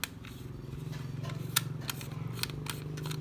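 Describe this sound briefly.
Irregular light clicks and scrapes of a body cap being turned on a Canon 7 rangefinder's metal lens mount, with the camera body handled.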